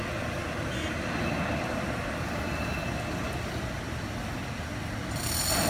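Sekizli 45+10 t gantry crane moving a suspended 13 m³ excavation bucket: a steady machinery rumble. About five and a half seconds in, a high squeal of several tones joins it.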